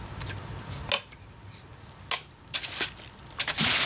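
A few light clicks and knocks as hard parts are handled, then plastic bubble wrap crinkling and rustling loudly from about three and a half seconds in.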